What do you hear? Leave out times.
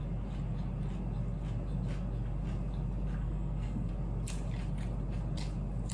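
Close-up mouth sounds of someone chewing food: faint scattered smacks and clicks over a steady low hum.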